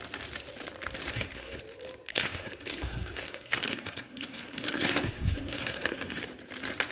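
Plastic poly mailer bag crinkling and rustling faintly as hands pull and tear it open, with a few louder rustles along the way.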